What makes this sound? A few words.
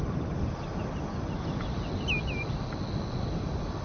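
bird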